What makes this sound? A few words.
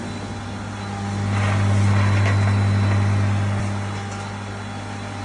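cashew grinder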